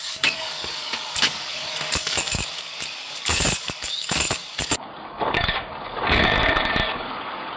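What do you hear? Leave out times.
Vacuum cleaner picking up plastic beads and foil debris with a crevice tool: rapid, irregular clicks and rattles over a steady motor whine.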